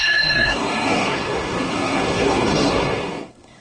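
A short ringing chime that dies away under a second in, followed by a steady rushing noise that fades out shortly before the end.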